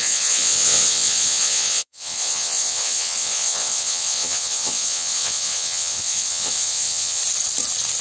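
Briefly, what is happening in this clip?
Sliced onions, garlic and chillies sizzling in hot oil in a kadai, freshly added and frying toward brown, stirred and scraped with a metal spatula.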